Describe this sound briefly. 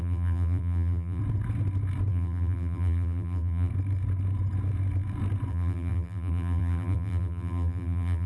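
Loud, steady low rumble of wind buffeting and road vibration picked up by a GoPro Hero 2 on a bicycle's seat post, riding along a paved path into a strong wind.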